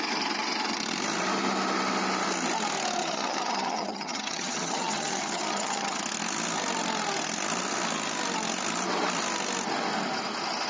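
Mahindra 555 DI tractor's diesel engine running hard under load, its revs rising and falling as the driver tries to pull the stuck tractor and loaded trolley out of the mud.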